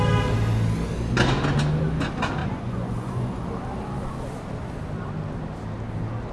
Soundscapes > Urban
LNDN SOUNDS 042
Recordings from near a street market stall in a mostly Indian / Bangladeshi neighborhood of London. Quite noisy and chaotic. Recorded with a Zoom H6
neighbourhood, city, bustling, market, london